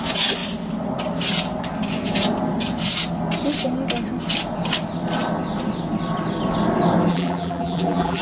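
Repeated rasping scrapes at an uneven pace, roughly twice a second, over a steady low hum.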